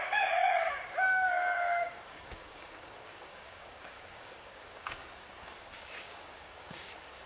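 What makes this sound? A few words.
rooster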